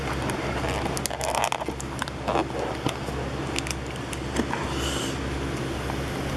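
Cardboard card box being handled and its flap picked at with fingertips: scattered clicks, crackles and scrapes of paperboard, busiest around one and a half to two and a half seconds in, over a steady low hum.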